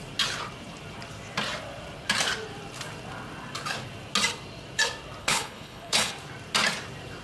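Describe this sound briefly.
Shrimp and luffa sizzling in a steel wok while a metal ladle stirs and scrapes against the pan. The scrapes start soft and scattered.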